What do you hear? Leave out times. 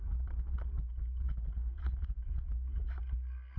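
Downhill mountain bike ride: steady wind rush on the bike-mounted camera's microphone, with the tyres rumbling and the bike rattling over a dirt trail. The noise dips briefly a few times.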